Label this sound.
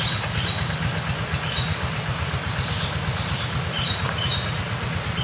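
bird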